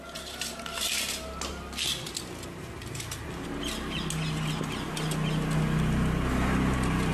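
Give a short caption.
Pliers clicking and snapping against a plastic modular wall switch.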